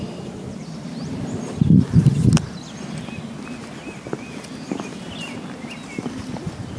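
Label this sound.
handling noise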